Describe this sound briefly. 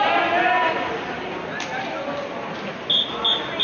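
A referee's whistle at a swim meet: five short blasts in quick succession.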